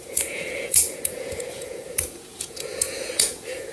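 Plastic LEGO bricks clicking as pieces are handled and pressed together: a few sharp, irregular clicks, the loudest about a second in.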